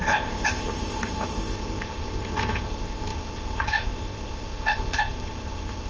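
Mostly quiet, with a handful of faint, short squeaks as a puppy rolls about wrestling a plush chew toy.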